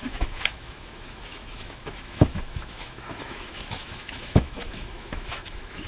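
Hand-winding fibreglass heat wrap around an exhaust pipe held in a vise: rustling of the wrap and gloves, with scattered knocks and taps as the roll and pipe are handled, two louder knocks about two and a half and four and a half seconds in.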